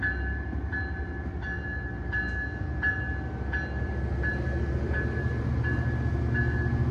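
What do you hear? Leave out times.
COASTER double-deck commuter train rolling along the platform.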